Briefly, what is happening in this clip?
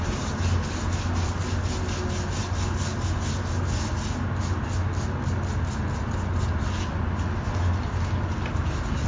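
Paintbrush scrubbing thick paint across canvas paper in quick repeated back-and-forth strokes, a scratchy rubbing, over a steady low hum.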